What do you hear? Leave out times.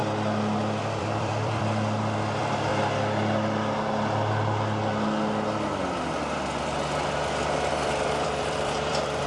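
The 25 hp diesel engine of a Hustler Z zero-turn mower idling steadily.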